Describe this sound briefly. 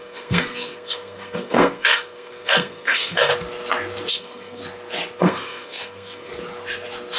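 Hands kneading and rolling a ball of egg pasta dough on a floured wooden board: irregular soft rubs and pats of dough against the wood, with a few firmer thumps.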